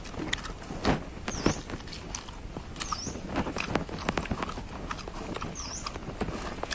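A hand kneading rice and curry on a dried palm-leaf sheath: irregular soft clicks, squishes and rustles. A short, high, dipping chirp repeats about every second and a half behind it.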